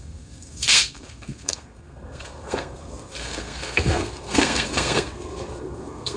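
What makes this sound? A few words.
flour sifter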